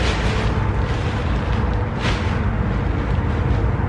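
A black plastic garbage bag and the clothing inside it rustling as a garment is pulled out, in two bursts: one at the start and another about two seconds in. A steady low rumble runs underneath.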